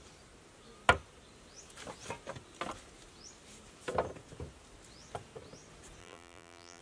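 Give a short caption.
Irregular sharp knocks and taps of wooden and bamboo poles being handled and set in place by hand, about a dozen spread unevenly, over faint high chirping.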